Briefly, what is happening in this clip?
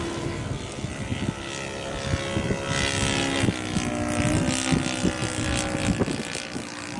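Radio-controlled 1:6 scale Hawker Hurricane model flying overhead, its Laser 150 four-stroke glow engine running steadily.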